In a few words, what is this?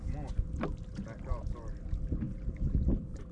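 wind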